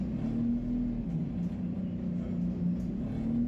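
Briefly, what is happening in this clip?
Single-deck bus under way, heard from inside the saloon: a steady engine drone and road rumble, the engine note stepping up and down in pitch as the bus speeds up and slows, with occasional knocks and rattles from the body.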